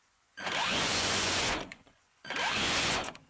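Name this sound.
model airplane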